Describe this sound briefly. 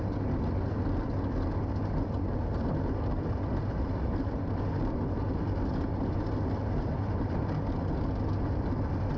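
New Holland 36 forage chopper running steadily under load in grass, blowing chopped grass through its spout into the wagon, with the pulling tractor's engine underneath: an even, continuous mechanical din.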